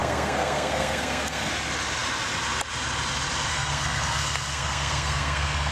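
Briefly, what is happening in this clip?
Scania 144L 460's V8 diesel engine running, a deep steady rumble.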